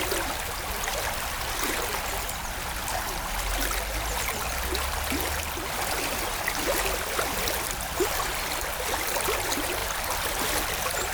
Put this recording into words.
The small Voise river in the quiet village of Houx.